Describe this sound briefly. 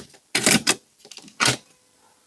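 Cassette deck transport keys on a Teac MX-D10 mini hi-fi being pressed: a run of sharp mechanical clicks and clunks.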